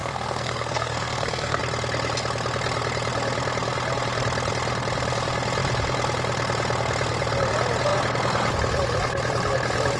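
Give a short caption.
Vintage farm tractor engine idling steadily.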